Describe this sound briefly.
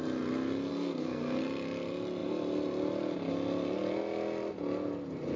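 Engines of lifted mud-bogging trucks on oversized tires running hard through a mud pit: loud and steady.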